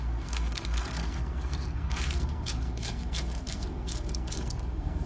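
Parchment paper crinkling and rustling as a cut circle of it is laid into a round metal cake pan and smoothed flat by hand, in a series of short crackles.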